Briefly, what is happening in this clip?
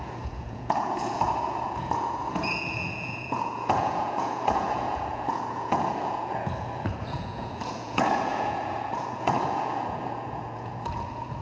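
Racquetball rally.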